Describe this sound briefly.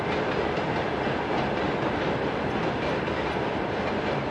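Railway tank wagons of a freight train rolling steadily past, a continuous rumble of wheels on rail with a rhythmic clickety-clack over the rail joints.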